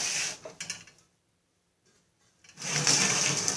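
Snapper rider drivetrain turned over by hand at the axle, the axle and gears turning with a mechanical whir in two spells: one at the start lasting about a second and a half, and another from about two and a half seconds in.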